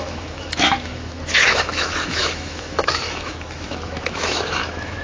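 Cooking pan and utensils at work while a garlic tempering for dal is being made: scattered clicks and scrapes, with one short hiss about a second in.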